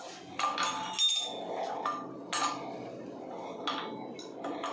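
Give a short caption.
Adjustable spanner clinking and scraping on the chrome-plated fittings of a wall mixer as its nuts are tightened: irregular metal clicks and knocks.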